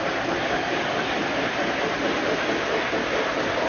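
Several Lionel model trains running at once on a layout, a steady rumble and clatter of wheels on the track with the whirr of the motors.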